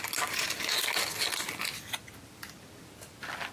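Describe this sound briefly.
Cardboard makeup packaging being handled: irregular crinkling and rustling in short bursts with light clicks.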